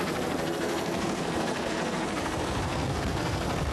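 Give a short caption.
A 200 hp Evinrude Ocean Pro two-stroke outboard running at speed under a steady rush of wind and water.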